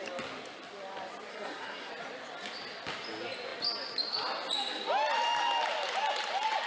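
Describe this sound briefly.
Basketball shoes squeaking on a hardwood gym floor and a basketball bouncing during live play.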